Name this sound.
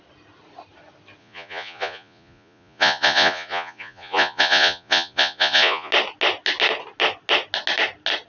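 plastic toy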